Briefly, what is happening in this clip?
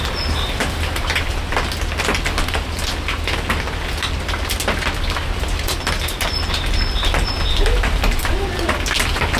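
Outdoor ambience of birds calling.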